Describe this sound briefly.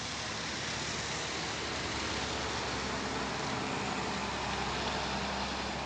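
Road traffic passing on a wet road.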